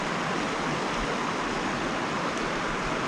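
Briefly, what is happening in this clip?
Steady rush of a running creek, an even hiss of flowing water with no distinct splashes.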